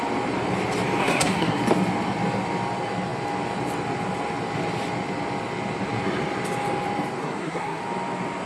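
A steady mechanical hum with a constant rushing noise and a faint steady whine, with a couple of light clicks about one and a half seconds in.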